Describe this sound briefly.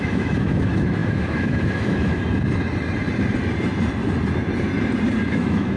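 A freight train of loaded container flatcars rolling past close by: a steady, continuous rumble of steel wheels on the rails.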